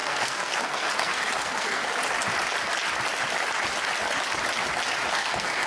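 A large audience clapping steadily together in sustained applause.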